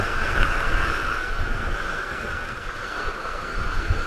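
Rushing whitewater of a big river rapid heard from a kayak, with splashes and low thumps of water against the boat and camera. The rush eases a little in the middle and builds again at the end.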